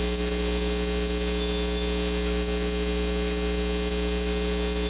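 Steady electrical mains hum: a low, unchanging buzz with a stack of overtones above it.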